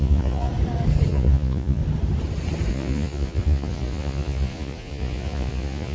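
Wind buffeting the phone's microphone: an uneven low rumble, with faint voices in the background.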